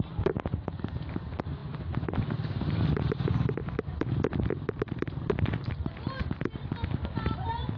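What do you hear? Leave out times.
Wind rushing over a phone microphone carried on a moving bicycle, with many sharp knocks and rattles as the phone and bike bump along the road.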